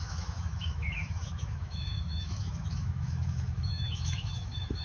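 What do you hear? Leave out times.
Small birds chirping faintly, short high calls coming several times, over a steady low rumble.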